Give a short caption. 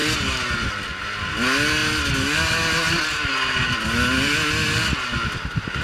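2014 KTM XC-W 250 two-stroke dirt bike engine revving up and down as it is ridden along a trail.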